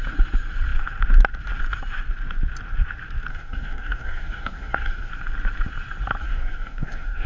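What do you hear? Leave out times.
Mountain bike descending a dirt trail at race speed: tyres rumbling over the ground and wind buffeting the microphone, with a steady high buzz and scattered knocks and rattles from the bike hitting bumps.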